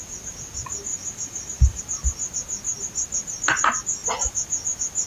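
A cricket chirping in a steady, high-pitched, rapidly pulsing trill, with a few sharp clicks about three and a half seconds in.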